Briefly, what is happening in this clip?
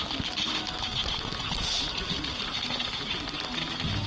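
Steady rain falling, with scattered drops tapping sharply close to the microphone.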